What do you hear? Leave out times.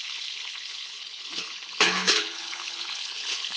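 Chopped onions sizzling in hot oil in a steel kadai, a steady hiss.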